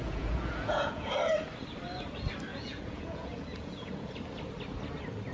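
A chicken calls once, briefly, about a second in, followed by fainter short calls over a steady outdoor background.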